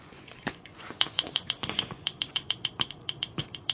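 Rapid light clicking of fingers on the top of an aluminium drink can, about five sharp clicks a second, starting about a second in.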